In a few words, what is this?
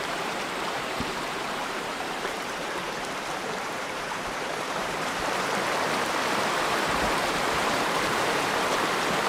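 stream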